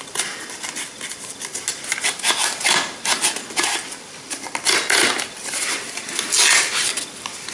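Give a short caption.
Hands feeding a paper roll into an adding machine's printing mechanism: irregular small clicks of metal parts and rustles of paper.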